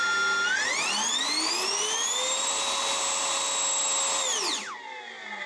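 Electric motor spinning a 100 mm centrifugal compressor impeller up to speed: a whine that climbs steadily in pitch over about two seconds with a rush of air, holds at top speed, then drops away near the end as the motor is throttled back and the impeller winds down. The compressor is blowing air through the newly fitted combustion chamber, building pressure ahead of the flame tube.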